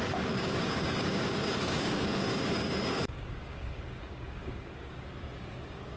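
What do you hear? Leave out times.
Steady turbine whine and rush of the Antonov An-124-100 running, heard inside its cargo hold.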